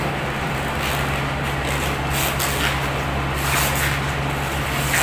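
Steady low hum, with a few brief scraping, clattering sounds as the steel frame of a multi-gym station is handled.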